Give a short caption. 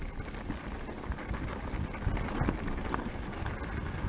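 Mountain bike tyres crunching and rattling over a loose stony track, with heavy wind buffeting the camera microphone in gusts.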